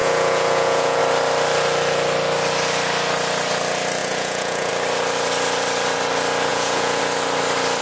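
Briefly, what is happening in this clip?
A 3,100 PSI pressure washer running steadily, its engine's drone under the hiss of the high-pressure water jet blasting dirt off a car's paint.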